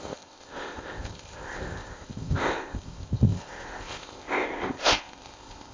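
A person's footsteps in deep snow, uneven steps roughly a second apart, with a sharp knock about five seconds in.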